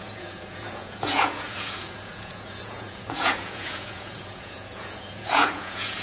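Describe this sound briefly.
Coffee roaster running on a batch of robusta: a steady motor hum.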